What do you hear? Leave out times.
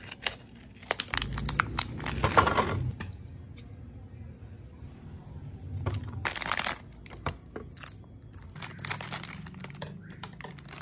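Plastic food packaging crinkling and tearing as it is handled and opened, with scissor snips and sharp clicks and knocks of food and utensils on a plate.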